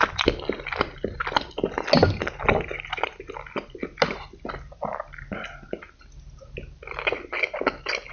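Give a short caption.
Close-miked chewing and wet mouth smacking of a man eating boiled meat dumplings (pelmeni) with sour-cream sauce.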